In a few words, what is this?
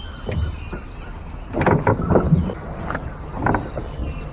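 boat deck handling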